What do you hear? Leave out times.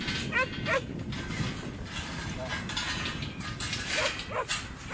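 Sheep bleating now and then.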